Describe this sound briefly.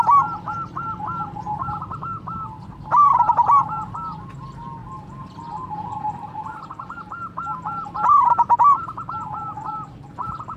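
Zebra dove (perkutut) singing.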